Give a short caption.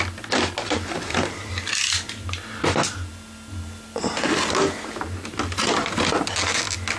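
Clear plastic blister tray being handled and pried apart by hand to free a figure stand: irregular sharp clicks and crackles of stiff plastic flexing and snapping.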